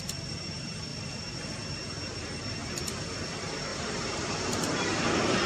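Steady background noise with a low rumble, growing louder over the last second or so, and a thin steady high-pitched whine held above it; a few faint ticks.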